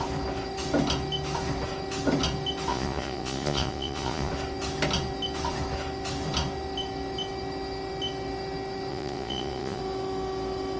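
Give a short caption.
Haas SL-20T CNC lathe running with a steady machine hum.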